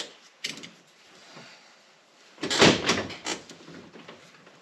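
A few scattered knocks and clicks of hard objects being handled, with a louder clatter about three seconds in.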